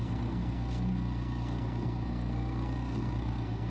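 Small fishing boat's outboard motor running steadily while trolling, an even low hum, with a few faint light clicks over it.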